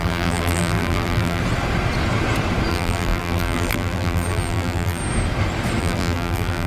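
Steady rumble and clatter of a Union Pacific double-stack container train's cars rolling past on the rails. A single sharp click about three and a half seconds in.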